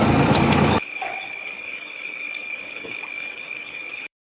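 Safari vehicle driving along a bumpy dirt track, engine and rattling loud, cutting off abruptly about a second in. A faint hiss with a steady high whine follows, then dead silence near the end.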